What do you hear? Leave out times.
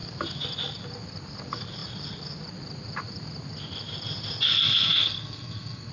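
Chorus of calling insects.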